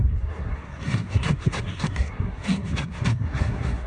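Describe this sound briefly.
Felting needle jabbing repeatedly into wool, with fingers rubbing the fibres.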